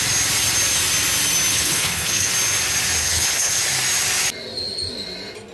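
Electric arc welding with an inverter welder: a steady loud hiss with a thin high whine over it, which stops abruptly about four and a half seconds in.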